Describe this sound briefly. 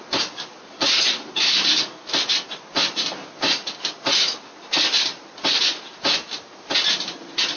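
Child bouncing barefoot on a garden trampoline.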